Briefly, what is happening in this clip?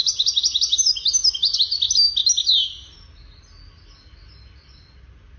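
European goldfinch singing.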